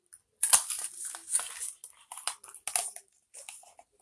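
Close-up mouth and paper-cup noises as gravy is tasted straight from a small paper cup. A sharp click comes about half a second in, then a couple of seconds of crackly smacking and crinkling, then a few softer clicks.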